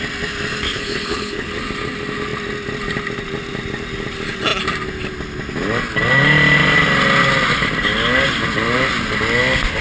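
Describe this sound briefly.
1972 Mercury Lightning snowmobile's two-stroke engine, running on a new clutch and carburettor, revving up and down as it is ridden.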